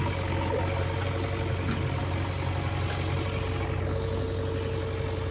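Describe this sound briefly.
Diesel engines of a JCB 3DX backhoe loader and a Swaraj tractor running steadily as the backhoe loads soil into a tractor trolley.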